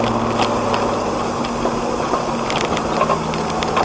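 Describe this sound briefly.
Off-road vehicle's engine running steadily as it drives up a rough dirt track, heard from inside the cabin, with frequent clicks, knocks and rattles over the bumps.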